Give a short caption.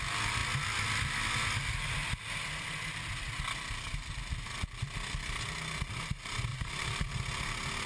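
Modified 196cc GX200-type single-cylinder four-stroke kart engine at racing speed. It revs up and drops back again and again, its pitch rising and falling lap after lap through the corners and straights.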